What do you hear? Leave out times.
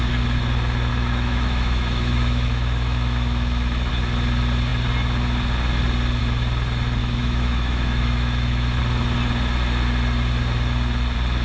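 Cabin drone of a Beechcraft Baron 55's twin piston engines and propellers in level cruise: a loud, steady low hum that holds one pitch throughout.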